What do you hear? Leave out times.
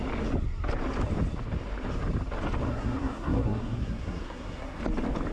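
Mountain bike riding a rocky trail.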